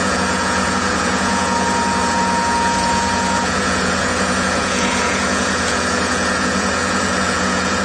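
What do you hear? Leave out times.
Denford Orac CNC lathe running a facing program on machinable wax, spindle turning and the tool cutting, with a steady mechanical hum.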